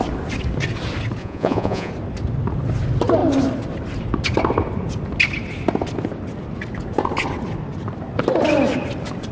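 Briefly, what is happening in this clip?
A long tennis rally on a hard court.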